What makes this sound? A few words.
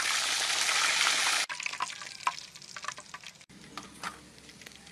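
chopping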